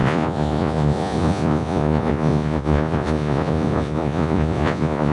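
Wind buffeting the microphone of a camera mounted on a moving motorcycle, a loud, rough rush with constant crackling gusts over the bike's running and road noise.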